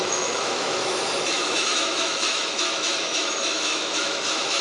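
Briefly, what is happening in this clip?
Sweet-corn processing and canning line machinery running: a loud, steady mechanical din from conveyors and rotating equipment, with a faint hum running through it.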